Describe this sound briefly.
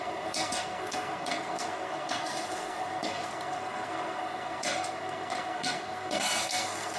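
Kettle popcorn machine running with a steady motor hum as the kettle heats.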